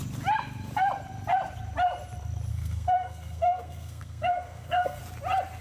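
Hunting beagle barking: nine short, high barks in three quick runs of four, two and three.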